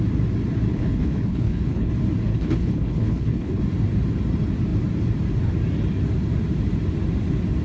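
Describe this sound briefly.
Steady low rumble inside an airliner's cabin during descent: jet engine and airflow noise heard from a window seat over the wing.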